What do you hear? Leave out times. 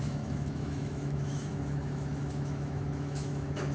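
Inside a tram on the move: a steady low electrical hum over rolling rumble.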